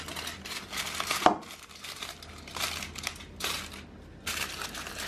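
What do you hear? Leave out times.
Aluminium foil crinkling and rustling in uneven bursts as hands fold it up around a slab of pork belly.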